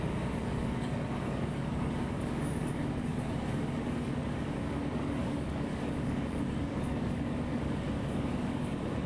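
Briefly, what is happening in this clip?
Steady drone of a moving bus heard from inside the passenger cabin: engine hum with several low steady tones over road and cabin noise, running evenly without change.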